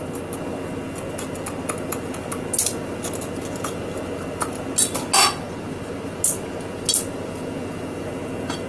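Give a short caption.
Metal spoon clinking and scraping against a stainless-steel mixing bowl as it scoops wet rice, in scattered soft ticks.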